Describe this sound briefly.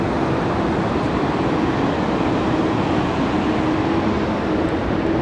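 Steady, loud rushing noise with a faint steady hum underneath.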